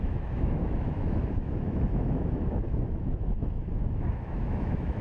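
Wind buffeting the microphone over the steady rumble of a sport-fishing boat and the wash of water at its stern, with splashing growing louder near the end as a hooked white marlin thrashes at the boatside.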